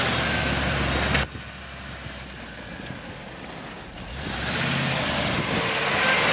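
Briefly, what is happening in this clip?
Land Rover Discovery I off-roader's engine revving as it pushes through deep snow on 285/75 R16 all-season tyres. The revs rise and fall several times, with the hiss of churned snow underneath.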